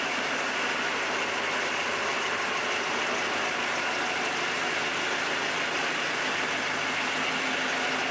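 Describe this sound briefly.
Forklift engine running steadily.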